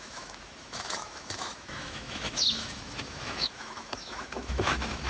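A hand tool scraping and digging into garden soil around garlic plants, with leaves rustling. The strokes grow louder near the end. A bird gives a short falling chirp a few times.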